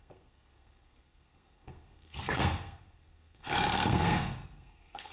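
Cordless drill driving screws into ebonized oak support strips: two short bursts about a second apart, the second louder, with a few light clicks and knocks of handling around them.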